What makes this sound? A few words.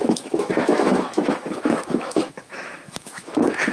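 dog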